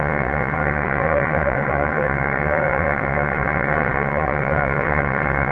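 Single-sideband receive audio from an HF mobile transceiver's speaker: steady band static with a weak, faint voice of the distant station coming through, over the truck's road noise.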